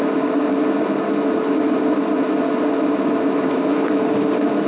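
Game-drive vehicle's engine idling steadily while parked, a constant hum under a steady hiss.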